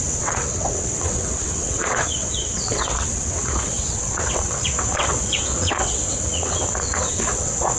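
Footsteps on a gravel path, one irregular step after another, over a steady high-pitched insect drone, with a few short bird chirps.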